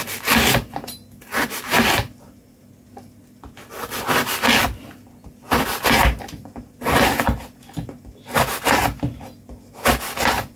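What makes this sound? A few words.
bread cutting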